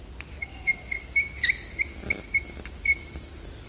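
Chalk writing on a blackboard: a few faint taps and a run of short, high squeaks, about eight in under three seconds.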